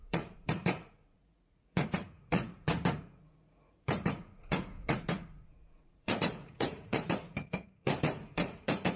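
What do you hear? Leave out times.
Rapid series of sharp metallic clinks and hits with a thin high ringing.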